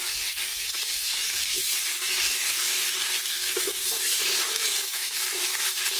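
Green chillies and whole spices sizzling steadily in hot oil in an aluminium pot, stirred with a metal ladle, with a single knock about three and a half seconds in.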